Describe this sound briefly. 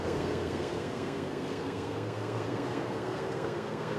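Several dirt-track Modified Street race cars' engines running at racing speed as the pack goes around.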